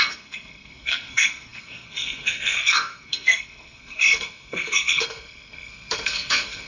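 Spatula scraping and knocking against a metal wok as noodles are stirred, about a dozen uneven strokes, over a faint steady high tone.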